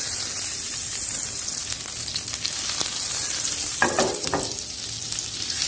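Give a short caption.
Butter melting and sizzling in hot oil in a nonstick frying pan, a steady high hiss. Over it come a few short knocks and scrapes as the pan is tilted and a silicone spatula spreads the butter.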